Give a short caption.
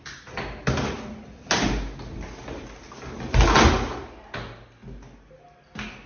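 A sheet of several layers of old vinyl flooring being torn up and lifted off wooden floorboards by hand: about six separate bursts of tearing, crackling and flexing.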